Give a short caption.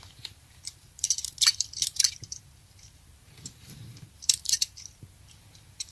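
Three bursts of crinkly rustling and light clicks from gloved hands handling and turning a metal carburettor body, over a faint low hum.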